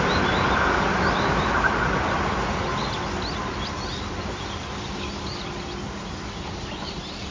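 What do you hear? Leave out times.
Tobu 10030-series electric train running away down the line.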